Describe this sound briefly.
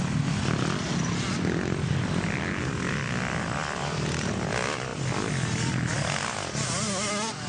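Enduro dirt-bike engines revving hard, their pitch rising and falling with the throttle as bikes pass close by one after another.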